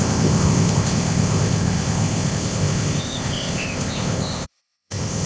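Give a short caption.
Steady low hum of a running engine.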